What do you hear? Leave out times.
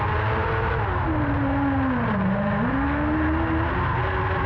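Kart cross buggy's engine at racing speed, heard from the cockpit.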